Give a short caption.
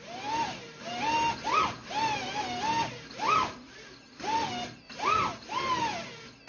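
Brushless motor driven by a BLHeli_32 ESC, punched up and down in repeated throttle sweeps.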